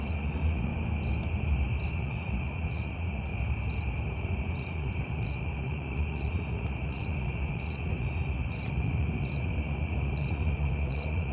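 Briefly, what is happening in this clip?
Evening chorus of crickets.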